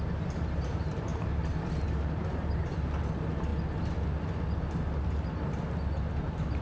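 Tugboat's diesel engine idling, a deep steady rumble with faint light ticks over it.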